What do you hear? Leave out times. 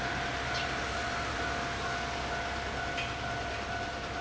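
Freight train hauled by a JR Freight EF210 electric locomotive approaching from a distance.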